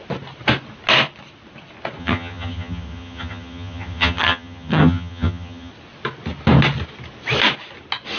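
Plastic laptop casing being handled and pressed into place: a series of sharp clicks and knocks, about seven in all, the loudest about a second in, just past halfway and about three-quarters through.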